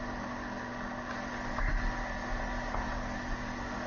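Steady electrical hum and hiss from the recording setup, with two faint short clicks or bumps about two and three seconds in.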